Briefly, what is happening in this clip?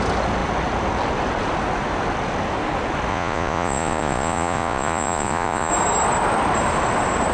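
Steady city road traffic: cars passing with tyre and engine noise that swells gently now and then as vehicles go by.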